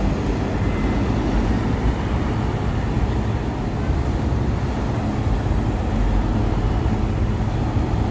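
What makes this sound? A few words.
people mover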